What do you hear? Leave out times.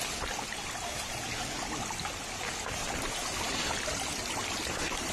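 Steady running, trickling water, with a few faint scattered taps.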